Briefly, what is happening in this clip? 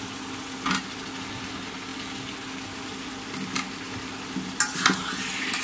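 Squash chunks frying and sizzling in spiced oil in a metal karahi, stirred with a metal spatula that scrapes and knocks against the pan now and then.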